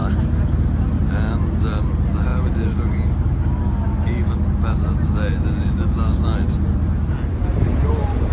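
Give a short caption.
Steady low rumble of wind on the microphone and a tour boat's engine on an open top deck, with passengers talking in the background.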